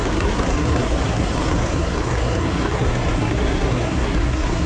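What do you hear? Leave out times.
Sodi RT8 kart's engine running at speed, heard from on board under heavy wind and road noise.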